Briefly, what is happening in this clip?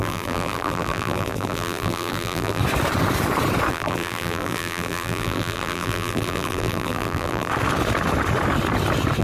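Wind rushing over the microphone with road and traffic noise from a moving vehicle, steady with small swells.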